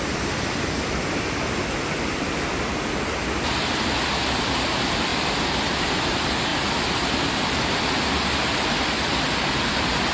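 Fast mountain river rushing over rocks in white-water rapids: a steady hiss that grows a little louder and brighter about three and a half seconds in, then cuts off abruptly near the end.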